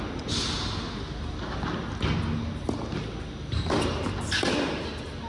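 Indoor tennis rally: a series of sharp racket strikes on the ball and ball bounces on the hard court, ringing in a large hall. The sharpest hit comes a little under four and a half seconds in.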